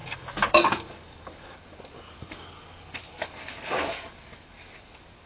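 Hand tools clinking against metal engine parts: a loud cluster of clinks about half a second in, then scattered lighter clicks, and a short rustling hiss about three and a half seconds in.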